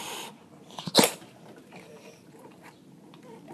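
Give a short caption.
Feral cats at a feeding dish.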